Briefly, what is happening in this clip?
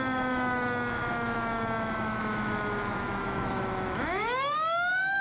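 Federal Signal Q mechanical siren on a fire engine, coasting down in long, slow falling wails that nearly die out.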